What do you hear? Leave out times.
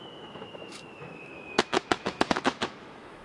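Aerial firework shells bursting in a starmine sequence.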